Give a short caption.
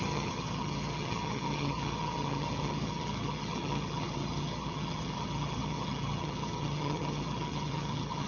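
The small gas engine of a Harbor Freight towable backhoe running steadily, driving the hydraulics as the bucket digs.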